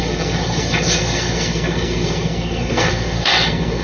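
Rustling and swishing of a neoprene wetsuit and its packaging being handled, a few short rustles with the loudest one about three and a half seconds in.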